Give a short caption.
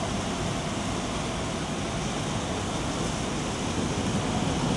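Kowloon–Canton through train, a locomotive hauling double-deck coaches, running through the station without stopping.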